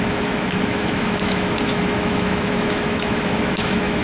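A few sharp, irregular clicks from a Ford ignition lock cylinder's core being turned and handled in its housing, over a steady background hiss with a low hum.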